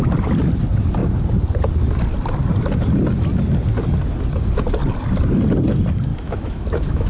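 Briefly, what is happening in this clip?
Steady wind noise on the microphone of a camera mounted on a stand-up paddle board paddle, with water splashing and dripping around the paddle blade as it dips and pulls through the dock water.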